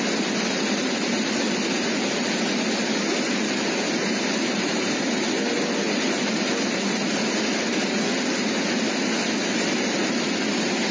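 River water rushing over rocks, a steady even rush with no breaks.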